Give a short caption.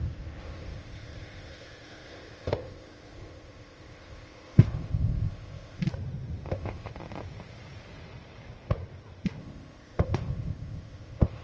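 Fireworks going off.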